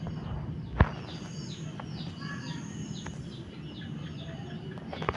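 Small birds chirping over and over in short, high, falling notes, two or three a second. A sharp knock comes about a second in, and a few clicks near the end.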